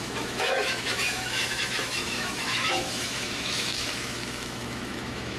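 Blackened redfish fillets sizzling on a hot Blackstone gas griddle. The metal spatula scrapes across the griddle plate twice, about two-thirds of a second in and again near three seconds, as the fillets are lifted off.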